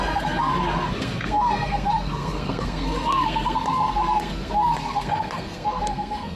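Many caged zebra doves (perkutut) cooing at once, their rhythmic, warbling coo phrases overlapping one another, with scattered sharp clicks. The sound slowly fades toward the end.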